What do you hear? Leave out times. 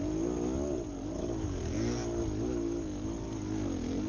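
Beta Xtrainer 300 two-stroke single-cylinder dirt bike engine working under load on a steep rocky climb, the revs rising and falling again and again as the throttle is worked.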